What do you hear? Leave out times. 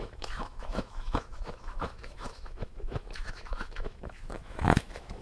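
Close-miked biting and chewing of frozen basil-seed ice: a dense run of sharp cracks and crunches as the ice is bitten off and chewed.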